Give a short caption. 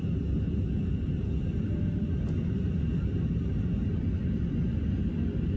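Jet airliner cabin noise in cruise flight: the steady low roar of the engines and the airflow, heard from inside the cabin, with a faint high whine held throughout.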